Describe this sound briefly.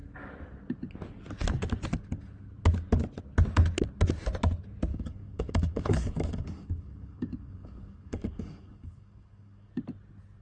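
Typing on a computer keyboard.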